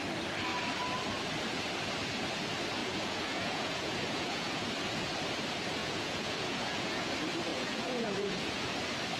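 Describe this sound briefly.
Steady rush of a wide curtain waterfall pouring down a cliff face into a rocky river, an even, unbroken roar of water. Faint voices come through it now and then.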